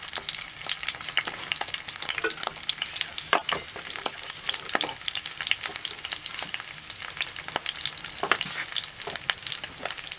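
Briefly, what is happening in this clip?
Pork kupaty sausages frying in hot oil in a frying pan: a steady sizzle full of dense crackling pops.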